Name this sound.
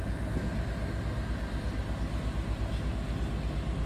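ship engine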